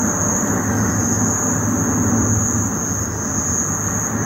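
Crickets trilling steadily, a faint unbroken high-pitched note, over a low hum and hiss.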